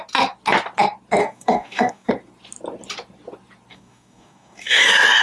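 A person laughing: a run of short breathy bursts, about three a second, fading out over a couple of seconds, then a long breathy exhale near the end.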